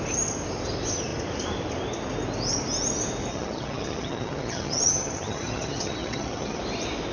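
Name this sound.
bird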